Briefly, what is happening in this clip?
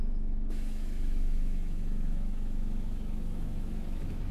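Karosa B931E city bus's diesel engine idling at a stop.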